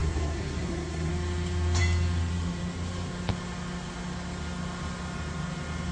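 The enclosure door of a DMG Mori NTX 1000 CNC mill-turn machine shuts with a thump. The machine's spindle then runs with a steady low hum, which drops lower about two and a half seconds in. Two sharp clinks come about one and a half and three seconds in.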